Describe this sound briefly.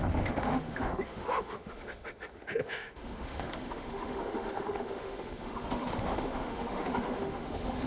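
Mountain bike rolling down a steep dirt forest trail: tyres running over dirt, leaves and roots, with the bike clattering over bumps and a low rumble underneath.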